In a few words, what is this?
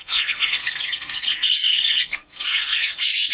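budgerigar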